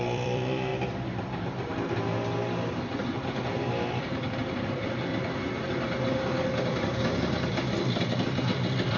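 Racing kart engines running, a continuous engine drone as karts drive on the track and pit lane.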